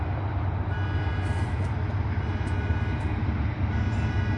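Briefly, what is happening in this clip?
Diesel locomotive leading an intermodal freight train, a steady low rumble growing slightly louder as it approaches.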